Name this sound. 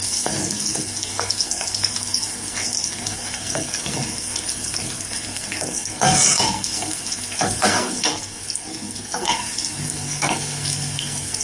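frying oil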